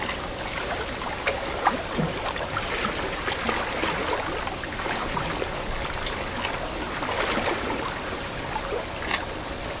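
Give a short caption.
Lake water lapping at the shore, with many small, irregular splashes and trickles.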